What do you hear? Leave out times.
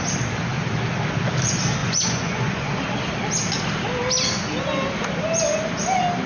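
An adult chimpanzee pant-hooting.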